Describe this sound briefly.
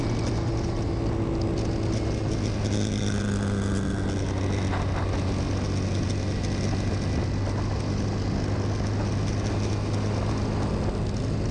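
Motorcycle engine running at road speed with heavy wind rush.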